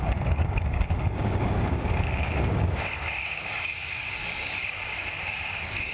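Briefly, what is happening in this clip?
Freefall wind rushing over a helmet-mounted camera's microphone.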